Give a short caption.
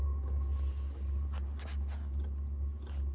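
Chinese 5 kW portable diesel air heater running just after start-up on kerosene: a steady low rumble from its combustion and silenced exhaust.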